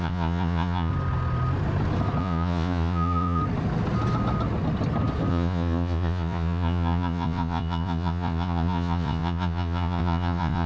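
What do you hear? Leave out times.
Kenworth T800's Cat C15 diesel running steadily, heard from inside the cab.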